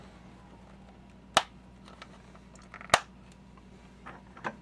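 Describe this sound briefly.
Sharp clicks and clacks as a temperature controller and outlets are handled and pressed into the cutouts of a project-box faceplate.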